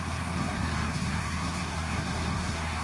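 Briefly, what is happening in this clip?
Heavy diesel engine of earthmoving machinery running steadily with a deep hum.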